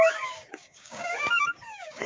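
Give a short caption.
Boys' high-pitched laughter and squeals in several separate bursts with short pauses between.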